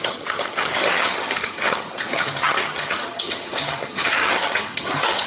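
Plastic bag of frozen fish crinkling and rustling in irregular bursts as it is opened and handled.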